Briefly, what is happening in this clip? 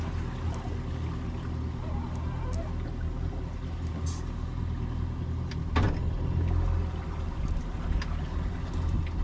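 Steady low rumble of the boat's engine running at idle.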